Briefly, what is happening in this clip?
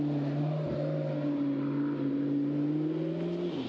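McLaren P1's twin-turbo V8 running loud at nearly steady revs as the car drives past and away down the street.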